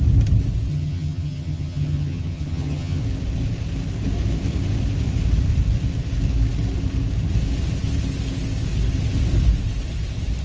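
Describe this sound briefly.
Rain falling on a moving car's roof and windshield, heard from inside the cabin, with scattered drops ticking. Under it runs the steady low rumble of the car driving on a wet road.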